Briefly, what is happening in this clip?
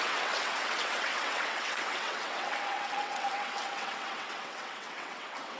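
Audience applauding in an ice rink.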